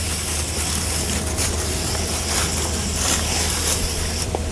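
Aerosol can of marking paint spraying onto grass in a steady hiss that stops about four and a half seconds in.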